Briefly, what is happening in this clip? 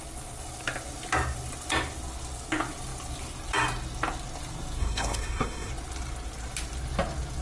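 Raw mutton pieces going into hot mustard oil and ground onion in a kadhai, frying with a low sizzle and a dozen or so scattered sharp crackles and pops.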